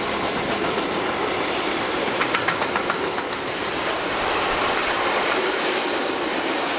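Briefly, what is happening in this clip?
Class 232 'Ludmilla' diesel locomotive with its 16-cylinder engine running steadily as it approaches and passes below.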